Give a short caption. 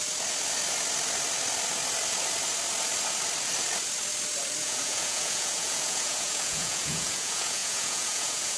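Corded electric drill running steadily, its hole-saw bit grinding through a ceramic tile.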